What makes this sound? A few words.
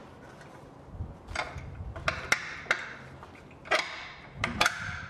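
bolts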